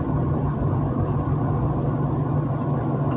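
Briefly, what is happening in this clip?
Steady low hum and hiss of room background noise.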